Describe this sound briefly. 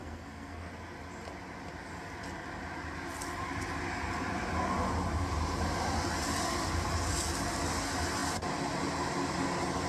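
Diesel locomotives approaching on the track, their steady engine drone with several held tones growing louder until they pass close below.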